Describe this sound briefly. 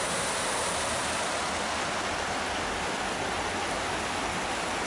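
Creek water rushing steadily over rocky rapids.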